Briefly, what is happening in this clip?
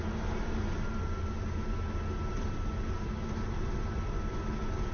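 Inside a moving double-decker bus: the engine and drivetrain make a steady low drone.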